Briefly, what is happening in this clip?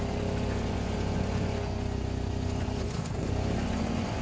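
Honda Pioneer 700 UTV's single-cylinder engine working under load as it pushes a plow blade through deep snow.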